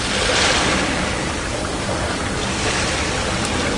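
Sea waves washing in twice, each a short swell of hiss, over a steady low rumble.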